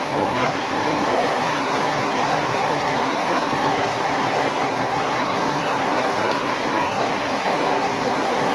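A steady, even rushing noise with no rhythm or change.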